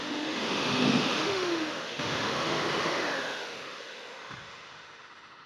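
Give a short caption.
Corded jigsaw cutting a round hole through the top of a plastic water tank, its motor pitch wavering as the blade works through the plastic.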